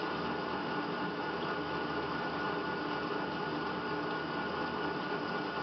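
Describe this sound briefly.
CNC lathe turning a metal bar under flood coolant: the spindle and drives run steadily with a held whine, over the hiss of coolant spray and the tool cutting.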